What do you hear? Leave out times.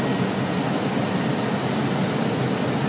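Steady drone of an aircraft's engines and airflow heard from inside the aircraft in flight.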